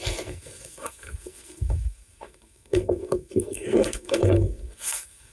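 Handling noise as a QSC K12.2 powered PA speaker cabinet is lifted and set onto a tripod stand's pole: rustling and scuffing, a soft thud about one and a half seconds in, then a few sharper knocks in the second half.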